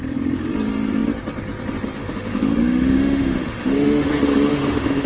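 Enduro dirt bike engines running under throttle. The nearer one revs up twice, a little under two and a half seconds in and again about three and a half seconds in.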